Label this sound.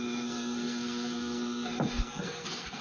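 hum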